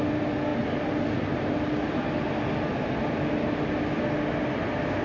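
WAP-4 electric locomotive running close by: a steady whirring hum with a faint held tone that drops out now and then.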